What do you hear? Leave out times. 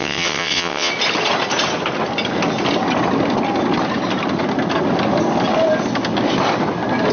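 Narrow-gauge steam locomotive hauling a train of wooden wagons, the wheels rumbling and clicking over the rail joints.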